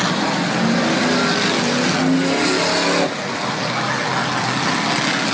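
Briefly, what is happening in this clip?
Engines of several demolition derby cars running and revving together on the track, several pitches rising and falling over one another.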